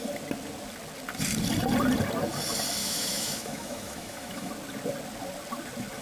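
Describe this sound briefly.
Scuba diver's regulator breathing underwater, heard through the camera housing.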